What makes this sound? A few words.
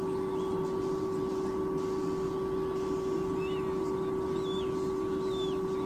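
electrical hum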